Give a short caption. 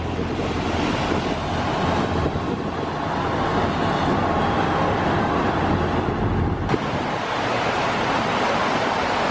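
Wind buffeting the camera microphone on the deck of a moving ferry, over the rush of the ferry's churning wake. The sound changes abruptly a few times where the shots are cut together.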